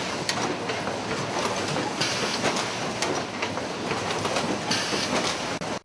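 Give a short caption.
Automatic disposable-needle assembly machine running, with a steady, rapid mechanical clatter of many small clicks from its feeding and transfer mechanisms.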